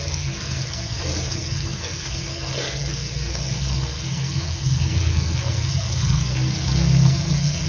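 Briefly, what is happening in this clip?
Steady faint hiss with a low hum underneath, and a faint tick or two.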